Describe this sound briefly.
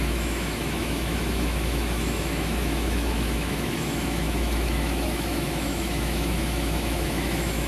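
Tsugami SS327-5AX CNC Swiss-type lathe running a cutting cycle with coolant flowing, heard as steady machine-shop running noise with a low rumble.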